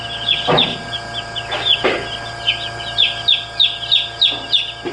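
A brooder full of Cornish cross broiler chicks peeping continuously: many overlapping short, high, falling cheeps. A couple of soft knocks come about one and two seconds in.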